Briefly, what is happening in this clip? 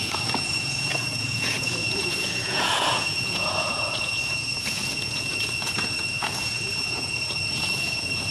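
Insects singing in a steady, unbroken high-pitched drone held on one note.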